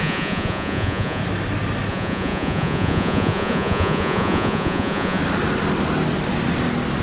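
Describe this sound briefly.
City street traffic: scooters and cars passing and idling at an intersection, a steady wash of engine and tyre noise.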